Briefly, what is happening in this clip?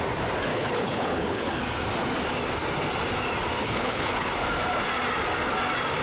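A freight train of container wagons hauled by an SBB Cargo Re 482 electric locomotive passing.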